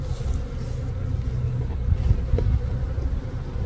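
A mass of honeybees buzzing in a steady hum from an opened nuc box, over a low rumble. A soft knock comes a little past halfway.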